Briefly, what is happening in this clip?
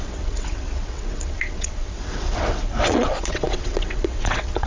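Close-miked eating sounds of a person taking soft steamed egg custard off a wooden spoon and chewing it.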